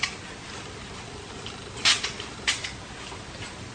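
Fine-mist pump spray bottle spritzing onto hair in a few short hisses: one at the start, then two more about two seconds in, with faint room tone between.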